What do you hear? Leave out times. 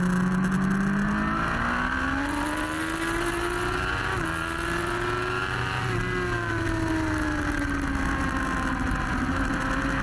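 Sport motorcycle engine under hard acceleration on a race track, heard from on board.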